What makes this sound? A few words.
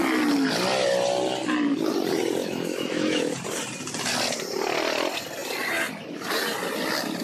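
motorcycle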